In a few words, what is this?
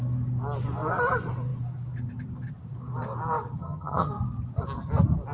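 goose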